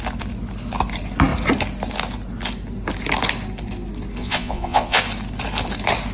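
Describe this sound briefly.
Handling of plastic packaging.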